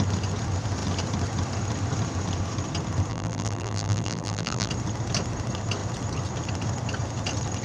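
Truck engine drone and road noise heard from inside the cab of a moving container truck: a steady low hum with scattered light ticks and rattles.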